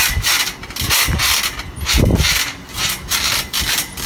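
Trampoline springs squeaking and rubbing in an uneven run of about three strokes a second as someone moves on the mat, with a few soft thuds, the strongest just past halfway.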